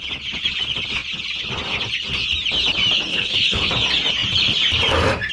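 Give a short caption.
A brooder full of several-week-old chicks peeping constantly, a dense chorus of short, high, falling peeps.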